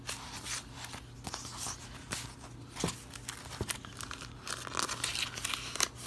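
Sticker sheets and sticker-book pages being handled and slid into place: a run of paper rustling and crinkling with small clicks, busiest in the second half.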